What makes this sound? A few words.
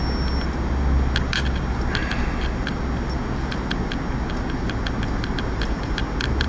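paint dishes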